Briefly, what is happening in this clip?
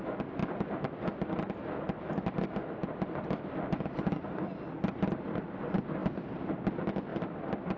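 Aerial fireworks display: a few scattered bangs.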